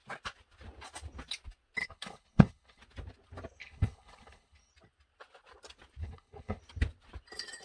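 Irregular knocks and clinks of cups and kitchen items being handled while coffee is made, with one louder knock about a third of the way in. A brief ringing tone sounds just before the end.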